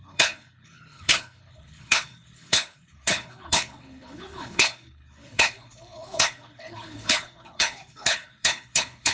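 Hand hammer striking metal at a bending jig, a steady series of sharp ringing blows about two a second, as a metal bar is shaped for grill scrollwork.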